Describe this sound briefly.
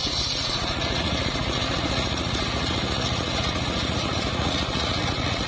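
Homemade bench circular saw running steadily with its motor and spinning blade, ripping trembesi (rain tree) slabs lengthwise.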